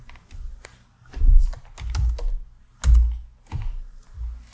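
Typing on a computer keyboard: scattered key clicks, with two louder knocks about a second and a half and three seconds in.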